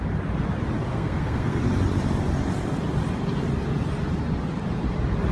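Passing road traffic: a steady rumble of car engines and tyres. It grows a little louder near the end as a semi-truck tanker approaches.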